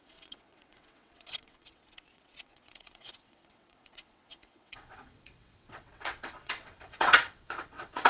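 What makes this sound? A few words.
screwdriver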